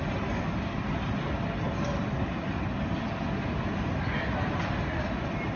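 Steady low rumbling background noise inside an airport terminal, heard through the window glass, with no distinct event standing out.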